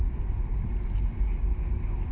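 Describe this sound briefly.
Steady, loud low rumble with water and wind noise over open harbour water.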